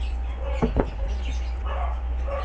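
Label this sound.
dog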